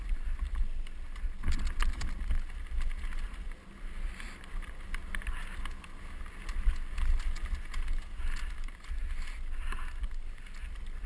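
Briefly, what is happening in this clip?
Mountain bike descending a rough, rocky singletrack at speed: a constant low rumble of wind buffeting the camera microphone, with sharp clatters and knocks of the bike rattling over rocks and roots scattered throughout.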